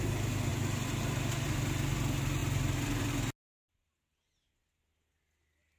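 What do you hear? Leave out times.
Vehicle engine running, with road and wind rush, heard from inside the vehicle's open metal cabin.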